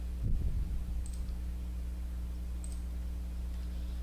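Two computer mouse clicks about a second and a half apart over a faint steady electrical hum, with a soft low thump about half a second in.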